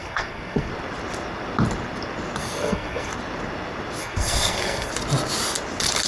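A few light clicks and taps of cards and boxes being handled, then, from about five and a half seconds in, the loud crinkling of a trading-card pack wrapper being pulled open.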